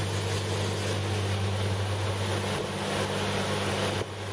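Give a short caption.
Outboard motor driving a fast motorboat: a loud, steady engine drone over rushing water from the wake and wind on the microphone.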